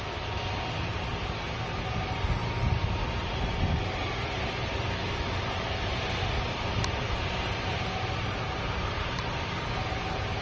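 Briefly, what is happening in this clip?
Airbus A330 jet engines idling while the airliner holds lined up at the runway threshold: a steady low rumble with a hiss above it.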